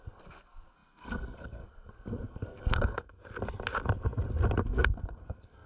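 Wind buffeting the microphone in gusts, strongest in the middle, with a few sharp knocks as fishing gear is handled.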